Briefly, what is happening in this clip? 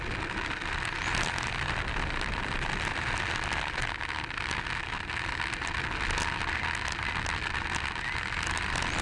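Onboard sound of a 1/10-scale electric touring car (Xray T4) at racing speed: steady wind rush over the microphone and tyre rumble on the asphalt, with frequent small knocks from bumps and kerbs.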